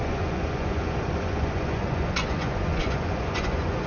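Steady cockpit background noise in a Boeing 737 full flight simulator, with a few sharp clicks in the second half as the vertical speed wheel on the mode control panel is turned.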